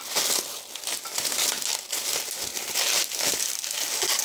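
Plastic bubble wrap crinkling as hands unwrap a product from it: an irregular run of rustles and small crackles.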